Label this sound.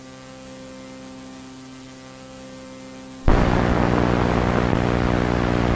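electrical hum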